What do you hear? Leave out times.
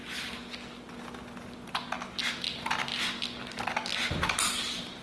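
Scissors cutting through thick drawing paper, trimming off the torn spiral-bound edge: a run of short, crisp snips at an uneven pace.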